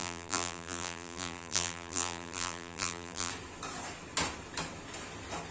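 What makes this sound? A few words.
spoon stirring pan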